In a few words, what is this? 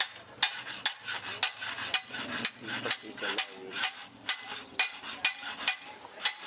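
hammer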